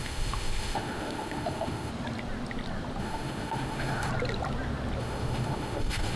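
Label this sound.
river water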